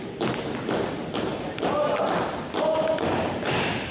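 A four-person color guard's boots striking a hardwood gym floor in step, about two steps a second, echoing in the hall. Two short shouted drill commands come about two and three seconds in, as the squad comes to a halt.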